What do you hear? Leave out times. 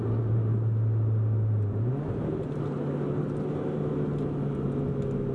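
1997 Honda Civic hatchback's four-cylinder engine and road noise heard from inside the cabin while driving.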